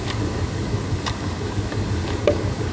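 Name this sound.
clock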